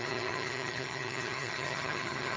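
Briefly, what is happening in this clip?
AOKE DCZ70 CNC flatbed cutting machine running as its cutting head travels across the board: a steady mechanical whine.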